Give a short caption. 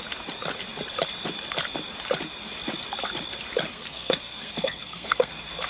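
Lions feeding on a carcass: irregular wet chewing, licking and crunching.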